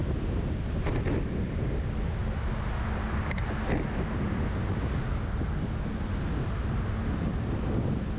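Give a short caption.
Wind buffeting a GoPro action camera's microphone during a bicycle ride, over steady road and traffic noise and a low hum.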